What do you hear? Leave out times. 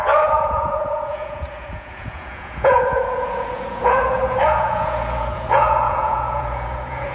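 A chorus of kennelled beagles howling and baying together.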